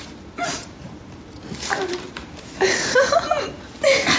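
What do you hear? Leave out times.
A young woman crying with emotion.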